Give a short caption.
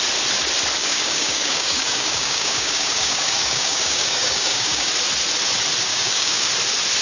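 Mountain stream rushing over boulders and small cascades: a loud, steady rush of water.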